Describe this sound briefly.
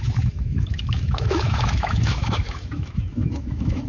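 Wet mud and shallow water squelching, trickling and sloshing as hands and bare feet dig through a muddy bed, with scattered irregular splashes.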